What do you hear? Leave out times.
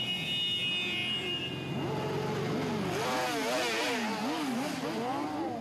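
A column of motorcycles, big cruisers and sport bikes, riding past at low speed, their engines running and revving up and down as they go by one after another.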